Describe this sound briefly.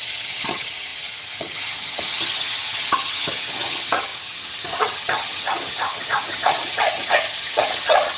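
Chopped tomatoes sizzling in hot oil with prawns and masala in a metal kadai, while a metal spatula scrapes and stirs against the pan.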